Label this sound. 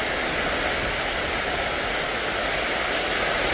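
strawberry picking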